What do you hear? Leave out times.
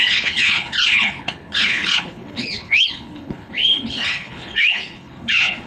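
Aviary parakeets (plum-headed and Indian ringneck) calling over and over, with a mix of sweeping whistles that rise and fall and harsh squawks.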